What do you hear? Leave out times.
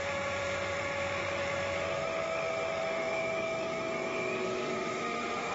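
Air compressor running steadily to feed a paint spray gun: a constant hum with a high whine that does not change pitch.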